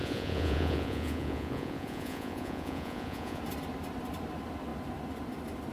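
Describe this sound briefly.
Running noise inside a moving Humsafar Express sleeper coach: a steady rumble and hiss from the wheels on the track.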